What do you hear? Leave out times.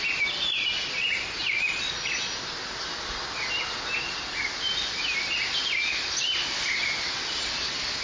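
Wind moving through tree leaves with a steady rustle, under many small birds chirping.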